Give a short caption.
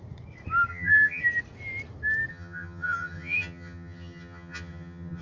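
A woman whistling a tune through pursed lips: a single clear tone stepping from note to note in phrases, with short pauses between them.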